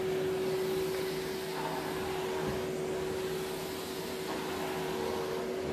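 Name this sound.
vacuum cleaner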